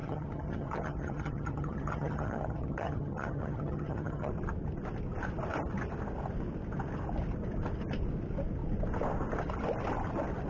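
Steady low wind rumble on the microphone, with scattered small clicks and taps as a squid is worked free of a squid jig's hooks in a landing net.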